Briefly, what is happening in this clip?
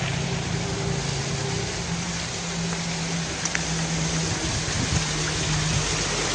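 Small fountain jets splashing into a stone basin, an even watery hiss, with a steady low hum underneath.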